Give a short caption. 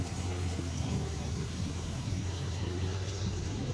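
Diesel engine of a small crawler bulldozer running steadily with a low drone.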